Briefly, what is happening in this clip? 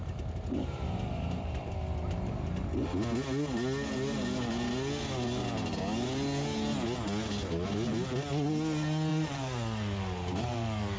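Dirt bike engine revving up and down again and again.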